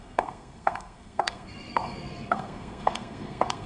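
Footsteps on a hard floor, about two a second, with a telephone ringing briefly, for under a second, about one and a half seconds in, over a low steady hum.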